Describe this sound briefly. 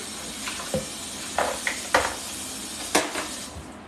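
Kitchen faucet water running into a stainless steel sink while a black plastic steamer part is rinsed, with scattered knocks of the part against the sink.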